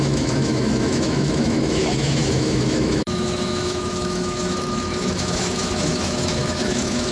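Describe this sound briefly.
Large CNC vertical turning lathe turning a forged steel ring: the table and spindle run steadily under the noise of a carbide insert cutting the metal and chips breaking off.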